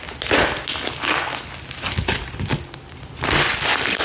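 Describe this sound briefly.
Slime being squished and stretched by hand, giving irregular bursts of sticky crackles and clicks separated by short pauses.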